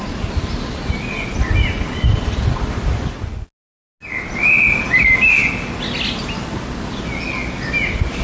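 Small birds chirping faintly in short bursts of calls over a low outdoor hiss, in three groups. The sound cuts out completely for about half a second near the middle.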